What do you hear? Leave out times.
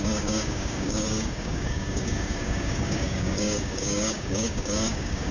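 Enduro dirt bike engine running under throttle as the bike rides along a muddy forest track. The revs waver.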